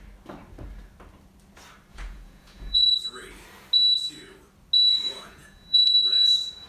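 Interval timer countdown beeps: three short high beeps a second apart, then a longer final beep marking the end of the 30-second work interval.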